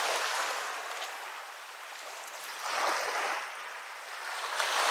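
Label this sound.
ocean waves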